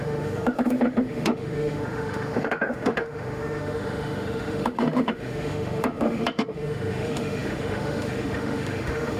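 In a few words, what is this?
tractor engine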